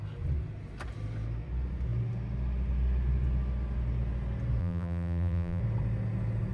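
Diesel engine of a 6-ton JCB excavator running steadily under load as the boom and bucket dig into a muck heap, heard from inside the cab. A faint click about half a second in.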